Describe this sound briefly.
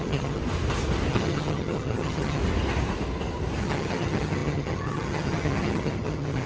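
New York City Subway 1 train of R62A cars pulling out of the station and accelerating past.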